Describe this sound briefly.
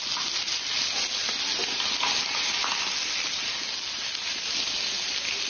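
Spice-coated fish pieces sizzling in shallow oil on a flat iron griddle, a steady frying hiss. A steel spatula scrapes and knocks against the griddle a few times as the pieces are pressed and turned.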